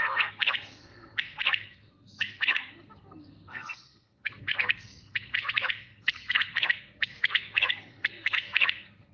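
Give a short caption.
Common quail calling.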